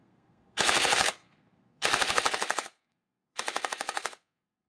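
American Airsoft Factory Wabbe CQC airsoft electric rifle (AEG) firing three short full-auto bursts, each a rapid, even string of shots from the cycling gearbox: one about a second in, one at two seconds and a last, shorter one at about three and a half seconds.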